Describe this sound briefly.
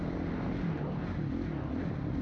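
Dirt bike engine running under changing throttle on a trail ride, its pitch rising and falling.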